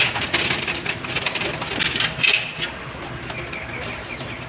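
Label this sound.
drill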